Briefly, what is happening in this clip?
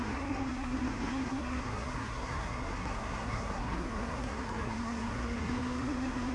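Powered parachute's Rotax 503 two-stroke twin engine and pusher propeller running at low throttle while the cart rolls on the ground.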